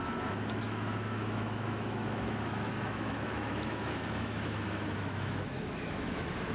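Heavy diesel engine of a wheel loader working under load as it pushes a bogged, fully laden dump truck through mud, a steady drone. The engine's steady note falls away about five and a half seconds in.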